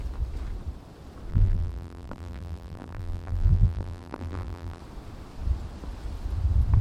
Soundscapes > Nature
forest tone
The forest outside Terrassa, Spain on a Friday night in November. It was pretty chilly, and spooky. Used in my short film, Draculas: The Movie.
ambience, field-recording, forest, nature, night, rustling, wind